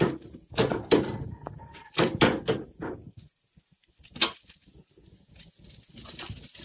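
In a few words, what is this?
frying pan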